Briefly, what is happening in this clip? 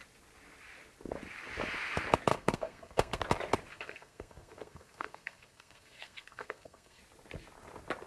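Shar pei biting and chewing an apple slice.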